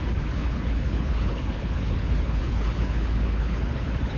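Steady low rumble of a taxi driving through city traffic, heard from inside the cabin: engine and road noise.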